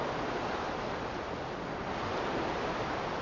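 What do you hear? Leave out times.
Ocean surf washing onto a shore.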